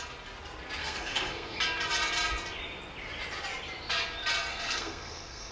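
A large hanging cluster of long tubes knocking together like a giant wind chime, ringing at many overlapping pitches in clusters of strikes that fade between gusts.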